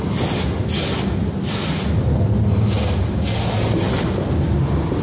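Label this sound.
marker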